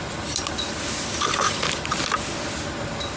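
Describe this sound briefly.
A cardboard box being opened and handled: irregular clicks, taps and scrapes of the lid and inner card.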